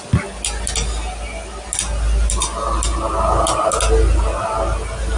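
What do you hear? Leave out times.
Computer mouse clicks: about a dozen sharp clicks, singly and in quick pairs, spaced irregularly.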